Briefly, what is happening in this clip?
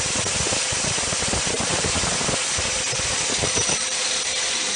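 Steady machinery noise of a beer bottling line.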